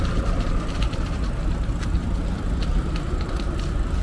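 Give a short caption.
Road traffic: cars passing on a city road in a steady rumble.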